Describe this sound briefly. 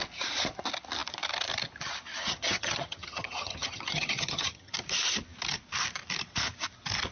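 Scissors cutting through a sheet of folded paper, many short, irregularly spaced snips with the crisp rasp of the blades through the paper.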